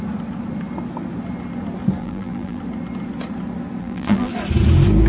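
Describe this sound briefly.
Subaru Impreza STi (GDB) EJ207 turbocharged flat-four with an aftermarket muffler being started: after a low steady hum.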